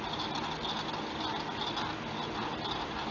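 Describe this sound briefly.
Small battery-powered motor of a toy contraption board game running steadily with a continuous mechanical whir.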